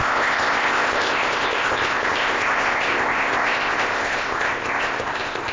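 Audience applauding, the clapping gradually dying away towards the end.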